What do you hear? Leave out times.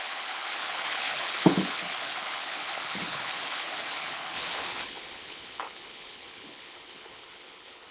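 Seared mushrooms sizzling in a nonstick frying pan as a dark sauce is poured in and stirred with a silicone spatula.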